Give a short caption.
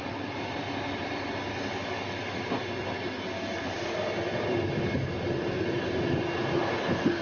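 Passenger train carriage running at speed, heard from inside.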